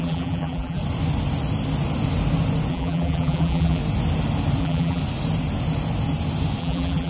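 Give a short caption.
Steady hiss and rush of air in a paint spray booth: the booth's ventilation running, with a compressed-air spray gun applying clear coat to a car body.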